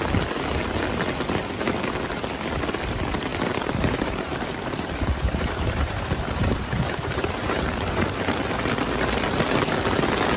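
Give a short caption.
Heavy downpour pouring onto wet pavement and puddles: a dense, steady hiss of rain with no let-up.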